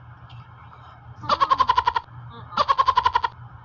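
Two short bursts of a high, rapidly quavering voice-like call, each lasting under a second, the second coming about a second after the first.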